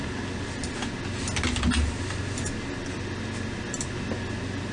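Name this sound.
computer keyboard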